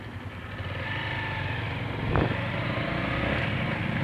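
Motorcycle engine pulling away and picking up speed, getting louder over the first second or so and then running steadily, heard through a helmet-mounted camera. A single sharp knock sounds about two and a half seconds in.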